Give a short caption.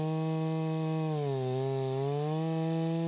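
Two-stroke petrol chainsaw running at full throttle while cutting down through a log.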